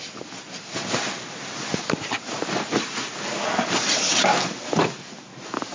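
Irish setter thrashing about on bed blankets: irregular rustling of fabric with scattered soft thumps and clicks, loudest about three and a half to four and a half seconds in.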